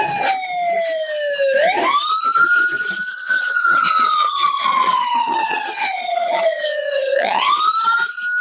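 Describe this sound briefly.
Police car siren on a wail cycle, faint: each sweep climbs quickly.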